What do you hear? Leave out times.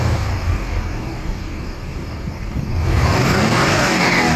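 2003 Subaru Legacy's 2.0-litre twin-turbo boxer engine idling.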